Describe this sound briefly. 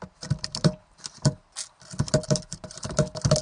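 Keycaps being pulled off an RT101 keyboard by hand in quick succession.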